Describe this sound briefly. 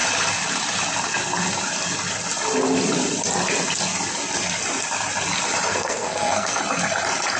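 Battered chicken lollipops sizzling and crackling as they deep-fry in hot oil in a pan.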